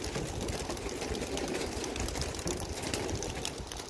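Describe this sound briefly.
Domestic homing pigeons cooing at the loft.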